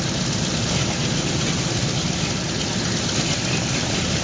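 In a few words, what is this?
aircraft engine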